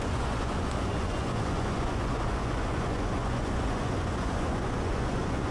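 Steady, loud rush of wind and road noise, with a low rumble, from a Royal Enfield Himalayan motorcycle riding through a tunnel among trucks on a wet road.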